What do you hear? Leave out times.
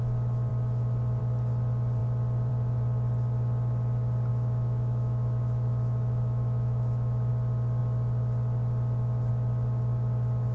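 Steady electrical mains hum with a buzzy series of overtones, unchanging throughout.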